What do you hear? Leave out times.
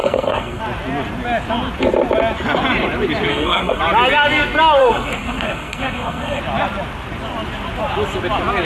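Distant shouts and calls of football players across an outdoor pitch while a free kick is set up.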